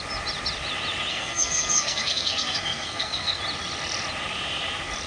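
A small songbird singing high, thin note phrases, building about one and a half seconds in into a fast run of repeated falling notes that then trails off.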